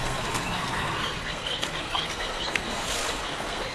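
Outdoor wildlife ambience: many short, quick chirps from birds, rising and falling in pitch, over a steady low background noise. There is a faint steady tone in the first second.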